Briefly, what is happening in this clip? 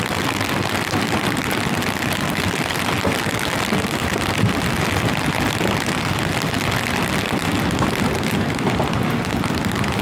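Steady rain falling on wet ground, an even hiss sprinkled with many small sharp drip taps.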